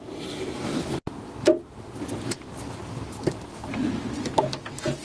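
A few scattered light clicks and knocks from hands and a small pick tool working at the TD5 ECU wiring connectors, the sharpest knock a little under two seconds in. The sound cuts out completely for an instant about a second in.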